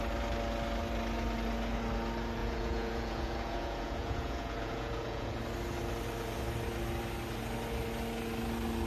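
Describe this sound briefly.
Mercedes-Benz Sprinter 513 diesel engine running at a steady idle with a humming tone.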